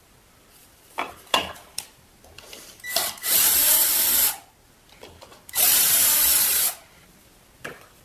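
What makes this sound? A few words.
drill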